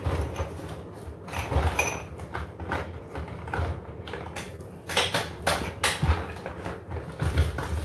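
Handling noise: a string of small knocks, scrapes and rustles as the phone and its tangled charging cable are moved about, busiest a little past the middle.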